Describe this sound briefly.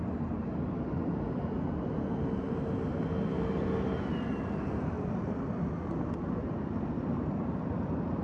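City road traffic.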